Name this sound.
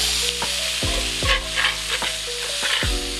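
frying patties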